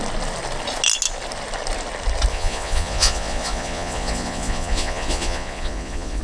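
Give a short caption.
Pot of food bubbling and steaming over a campfire while a wooden spoon stirs it, with a few sharp clicks.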